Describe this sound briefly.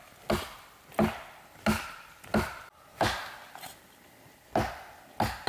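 Axe chopping a birch burl off a birch trunk.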